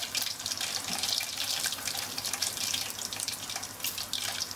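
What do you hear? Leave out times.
Bone-in beef short ribs (kalbi) deep-frying in hot oil.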